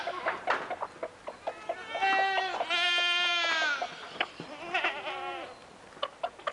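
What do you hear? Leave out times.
Goats bleating: four long calls, the last one with a quavering pitch, with short clicks in the gaps between them.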